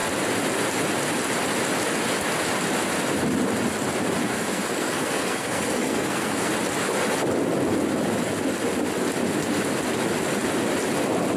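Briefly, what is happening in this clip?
Steady rain falling on a paved courtyard and garden plants: an even, dense hiss that barely changes.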